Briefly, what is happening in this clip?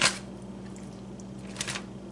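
Plastic zip-top bag crinkling and pickle-juice brine squishing as hands settle raw chicken thighs into the marinade: several short rustles spread apart, over a steady low hum.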